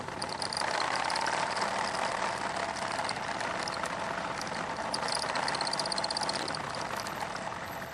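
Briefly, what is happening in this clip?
Engines of a slow-rolling pack of cruiser motorcycles running together.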